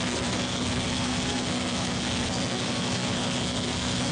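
Fishing trawler's engine running steadily at a constant pitch, a low even drone over a haze of sea and wind noise.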